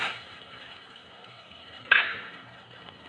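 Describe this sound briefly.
Scattered clinks of a spoon and small bowls against a stainless-steel pot as seeds and spices are tipped into boiling water, about eight in all, over a faint steady hiss.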